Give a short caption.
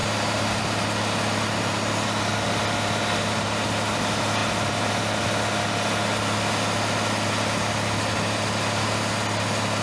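Caterpillar six-cylinder turbo diesel engine of a horizontal grinder running at a steady speed, a constant low hum with no change in pitch.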